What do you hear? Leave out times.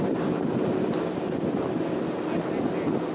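Indistinct voices over a steady low hum, with occasional short light clinks and clicks.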